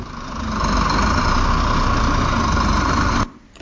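Heavy truck's diesel engine running at idle, a steady low rumble that cuts off abruptly about three and a half seconds in.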